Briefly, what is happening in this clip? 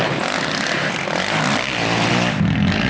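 Racing quad bike engines revving hard on a dirt track, their pitch rising and falling with throttle and gear changes.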